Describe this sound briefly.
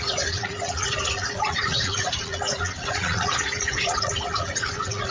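Small decorative rock water fountain trickling and dripping steadily over a constant low hum.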